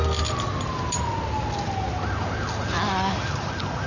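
Distant emergency-vehicle siren over low city traffic rumble: a long falling tone, then a rapid rising-and-falling wail in the last two seconds.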